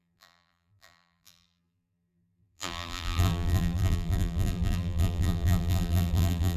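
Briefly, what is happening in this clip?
Cold start of a 1991 Harley-Davidson FXR's air-cooled Evolution V-twin, fed by an S&S carburetor and breathing through a Thunderheader exhaust: a few faint clicks.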